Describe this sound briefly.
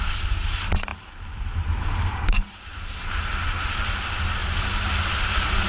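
Airflow rushing and buffeting over a GoPro action camera's microphone during a paraglider flight: a steady low rumble with a hiss over it. Two sharp knocks.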